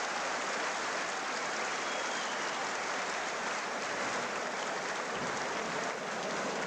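Boxing crowd applauding and cheering, a steady dense clatter of clapping and voices as the round ends and the fighters go to their corners.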